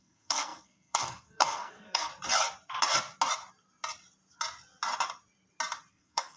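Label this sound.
spoon stirring pot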